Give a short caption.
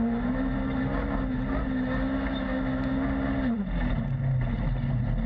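Polaris RZR XP 1000 side-by-side's twin-cylinder engine at racing throttle, heard from inside its cab, the engine note rising and falling again and again as the driver comes off and back on the gas. Scattered clicks and knocks sound over it.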